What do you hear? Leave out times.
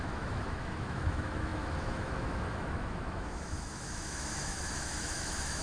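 Jet engines of a Luftwaffe Airbus A310 running as the airliner rolls along the runway after landing: a steady, loud rush with a deep rumble underneath.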